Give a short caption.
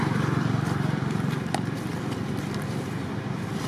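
Steady low outdoor background rumble.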